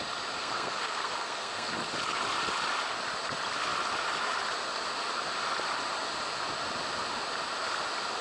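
Steady rush of river water with a faint knock a little under two seconds in.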